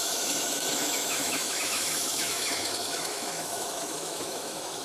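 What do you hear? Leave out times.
Garden-scale live-steam locomotive passing with a train of vans.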